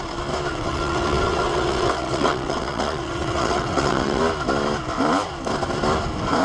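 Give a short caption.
Honda CR250R single-cylinder two-stroke dirt bike engine being ridden hard, revving up and falling back over and over as the throttle opens and closes, with scattered clicks and knocks from the trail.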